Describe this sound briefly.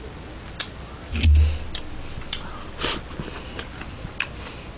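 Eating sounds: metal fork and knife clicking and scraping against a ceramic plate in sharp, irregular clicks, with chewing.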